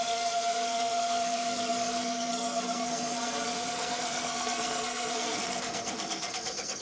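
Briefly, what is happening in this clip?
CNC metal spinning lathe running, its roller forming a spinning sheet-metal workpiece on the mandrel, with a loud, steady whine of several held tones.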